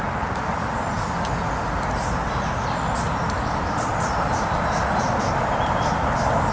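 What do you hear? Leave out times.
Small birds giving short, high chirps scattered throughout, over a steady low rumble and hiss of outdoor background noise.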